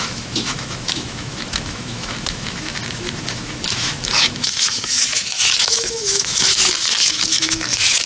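Pen scratching on a paper notepad in short strokes, then a sheet torn off the pad and handled, giving a run of loud paper ripping and crinkling in the second half.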